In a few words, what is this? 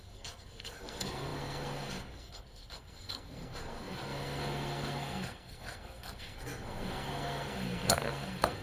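scissors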